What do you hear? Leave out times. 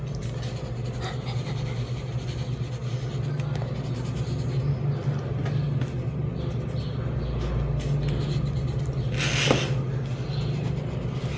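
Wooden pencil scratching on paper in many short strokes, over a steady low hum.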